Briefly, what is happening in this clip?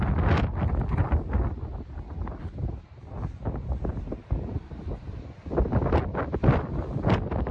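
Wind buffeting a handheld phone microphone in loud, uneven gusts.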